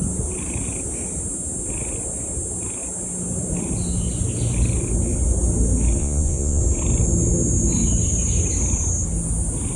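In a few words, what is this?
cat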